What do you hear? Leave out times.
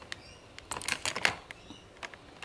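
Scattered light clicks and taps from a small plastic keychain toy being handled and moved about in a plastic tub of water.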